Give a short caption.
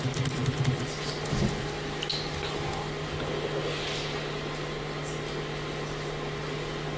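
Steady low hum of room tone, such as ventilation or a fan.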